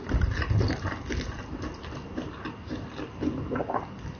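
Close-miked chewing and mouth sounds of someone eating a mozzarella-filled corn dog: small wet clicks, with a few low thumps about half a second in.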